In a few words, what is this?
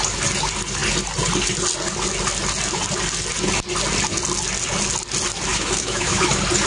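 running water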